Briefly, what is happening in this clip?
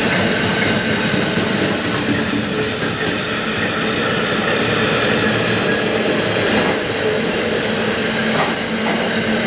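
Freight train of empty double-deck car-transport wagons rolling past close by: a steady rumble and clatter of wheels on the rails, with a steady ringing tone from the wheels.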